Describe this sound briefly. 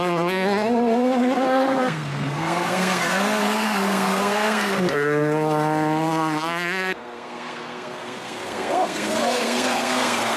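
Small rally cars, a Ford Fiesta and a Peugeot 208 among them, driven hard one after another on a loose gravel stage. The engines rev high and drop again and again as the drivers shift and brake into the corner, with gravel and stones spraying under the tyres. The sound changes abruptly several times as one car gives way to the next.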